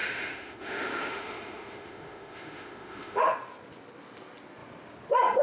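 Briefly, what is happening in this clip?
Dog barking.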